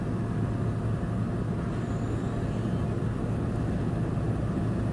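Small private plane's engines running with a steady low drone, heard from inside the cabin as the plane rolls along the ground.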